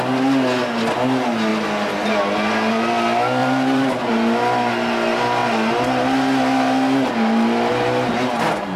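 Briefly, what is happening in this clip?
Peugeot 106 Rally's four-cylinder petrol engine revving hard, its pitch climbing and dropping over and over as the car accelerates and lifts off around the course, heard from inside the cabin.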